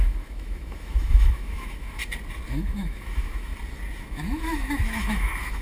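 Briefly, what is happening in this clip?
Rubbing and shuffling handling noise from a camera carried close against sandstone walls in a narrow slot.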